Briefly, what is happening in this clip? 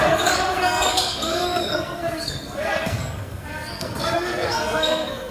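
Basketball being dribbled and bouncing on a hardwood gym floor during play, in the echo of a large gym, with people's voices talking throughout.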